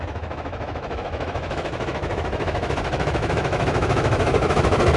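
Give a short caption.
Ivatt Class 4MT 2-6-0 steam locomotive, the 'Flying Pig', working a passenger train past.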